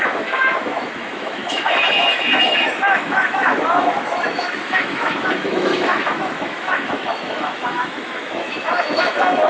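A light-rail train running on the elevated line over busy street noise, with a brief high wheel squeal about one and a half to two and a half seconds in. People's voices come through the whole time.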